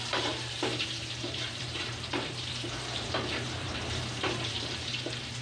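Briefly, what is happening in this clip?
Chopped garlic sizzling in rendered chicken-skin fat in a wok.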